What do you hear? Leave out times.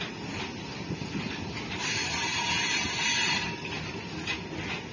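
Freight train of open-top box wagons rolling past: steady clatter of wheels over rail joints, with several bursts of high-pitched wheel squeal.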